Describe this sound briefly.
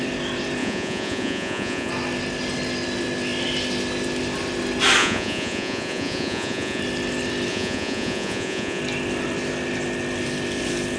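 Electric pond pump running with a steady hum, with water bubbling and trickling at the surface.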